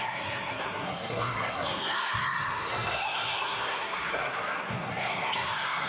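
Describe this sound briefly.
A basketball bouncing on a hardwood court during live play, with players' voices calling out, echoing in a large sports hall.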